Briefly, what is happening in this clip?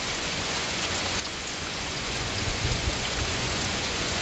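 Heavy rain pouring steadily and splashing on a wet surface.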